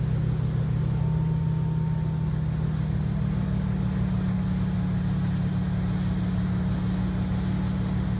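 Tow boat's engine running steadily under load at water-skiing speed, a loud, even drone, over the rush of churned water from the wake.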